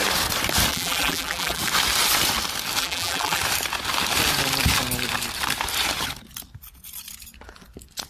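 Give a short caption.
Foil wrapper of a Kinder Surprise chocolate egg being crinkled and torn off by hand.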